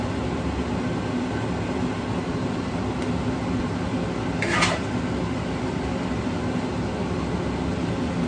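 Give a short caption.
A serving utensil clinking against a ceramic plate as pieces of food are set on it: about seven separate light clinks.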